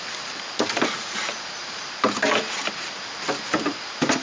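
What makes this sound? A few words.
wood knocks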